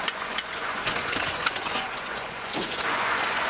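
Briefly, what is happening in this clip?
Whole chickens deep-frying in a large pot of hot oil.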